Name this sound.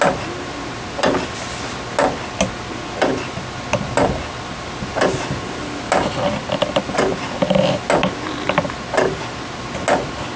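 wooden clock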